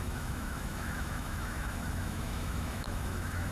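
A single sharp click about three seconds in: a putter striking a golf ball on a putt, over a faint steady outdoor background.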